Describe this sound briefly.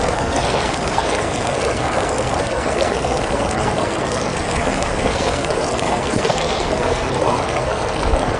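Shallow stream water running steadily around a small floating model boat.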